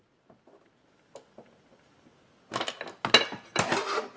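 Metal tools and parts being handled on a steel workbench: a few faint clicks, then from about two and a half seconds in a run of loud clattering and rustling bursts with some metallic clinks.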